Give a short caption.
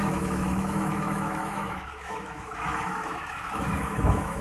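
Massey Ferguson 375 4WD tractor's four-cylinder diesel engine running, rising in revs and loudness several times while working the front loader as it lifts and dumps a bucket of straw chaff.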